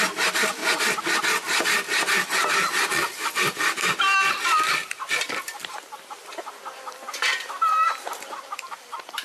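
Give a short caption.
Hand saw cutting a wooden beam with quick, steady back-and-forth strokes.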